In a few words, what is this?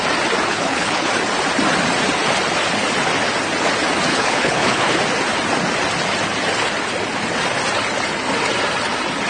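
floodwater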